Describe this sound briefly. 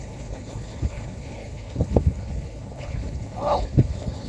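Wind rumbling on the microphone over open water, with kayak paddles splashing now and then and short distant voices calling out.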